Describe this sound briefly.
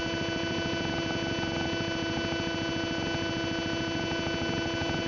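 Steady electrical hum made of several fixed, unchanging tones over a faint hiss.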